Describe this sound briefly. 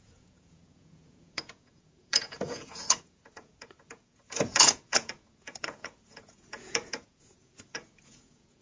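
Spark-plug socket wrench and ratchet clicking and scraping against metal in the plug well of a Ducati ST4 cylinder head, in repeated short bursts with pauses between. The plug is being worked loose from stripped threads.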